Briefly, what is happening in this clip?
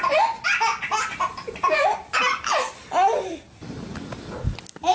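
Babies laughing hard: short bursts of giggles and belly laughs.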